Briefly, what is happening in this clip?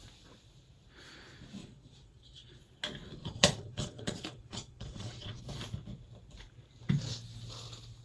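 Scattered light clicks and taps of small painting tools and pots being handled on a hobby desk.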